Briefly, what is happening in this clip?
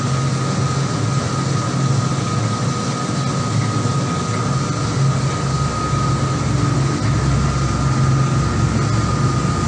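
Commercial drum coffee roaster running while the stirring arms in its cooling tray sweep roasted beans round: a steady mechanical whir and rushing hiss with a thin, steady whine over a low hum.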